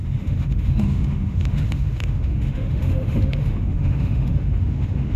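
A vehicle driving along a road: a steady low rumble of engine and road noise, with some wind noise.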